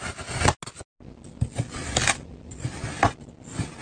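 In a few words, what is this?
kinetic sand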